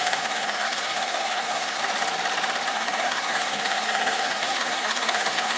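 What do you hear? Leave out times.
2005 Amaya 16-needle commercial embroidery machine stitching at speed: a fast, steady clatter of the needle bar with an even hum.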